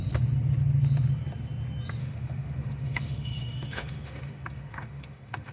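Small metal hand cultivator scraping and clicking in potting soil as it loosens the earth. A low rumble is loudest in the first second and a half, then fades away.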